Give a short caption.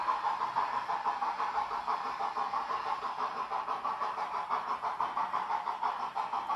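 Sound decoder of a ROCO HO-scale USATC S160 model steam locomotive playing a steady, rapid steam chuff through its on-board speaker as the model runs along the track.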